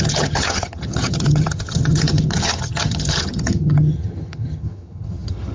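Foil wrapper of a 2020 Playoff football card pack being torn open and crinkled by hand, dying down about four seconds in to a few faint ticks.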